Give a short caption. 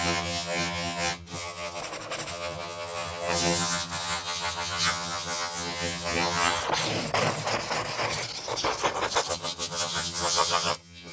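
Copic alcohol marker rubbing and scratching across paper in many quick, sped-up shading strokes, broken by a few sudden short gaps.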